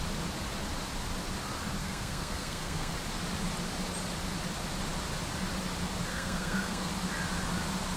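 Low, steady drone of a distant first-generation diesel railcar (a Class 121 'Bubble Car') as it approaches along the line, under a steady wind hiss.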